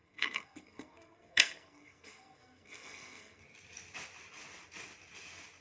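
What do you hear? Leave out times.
Handling noise on a wooden desk.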